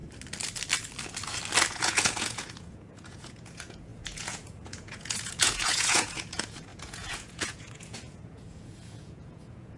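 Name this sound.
foil wrapper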